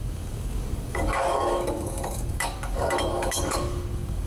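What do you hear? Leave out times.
Metal pipes clinking and rattling against a steel welding table.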